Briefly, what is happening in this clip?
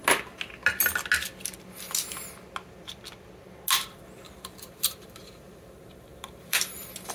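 Scattered sharp metallic clicks and taps from handling a brass TESA T80 dimple lock cylinder and its small tools while it is shimmed open for disassembly.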